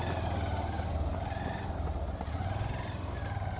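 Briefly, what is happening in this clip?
Hero Ignitor motorcycle's 125 cc single-cylinder engine running steadily with a low exhaust note as the bike pulls slowly up a loose gravel slope.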